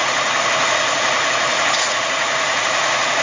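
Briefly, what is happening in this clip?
Fire truck diesel engines idling steadily, with a steady high whine over the engine noise.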